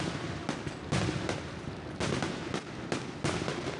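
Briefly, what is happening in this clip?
Fireworks display.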